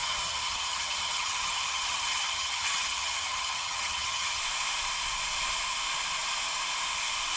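Steady rush of a tall waterfall pouring onto rocks at close range, an unbroken hiss of falling water.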